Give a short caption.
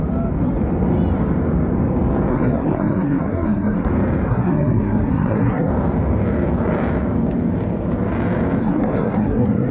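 Loud, continuous jet engine roar from a fighter jet flying overhead, swelling and dipping as it passes.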